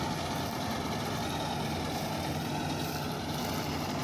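Kartar 4000 combine harvester running steadily while cutting wheat, its diesel engine and machinery a loud, even drone.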